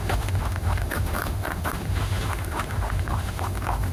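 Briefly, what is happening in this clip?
Rabbits chewing raw cabbage and carrot.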